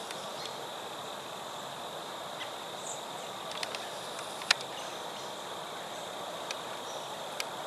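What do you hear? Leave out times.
Steady chorus of crickets and other insects, a constant high drone. A few sharp clicks break in.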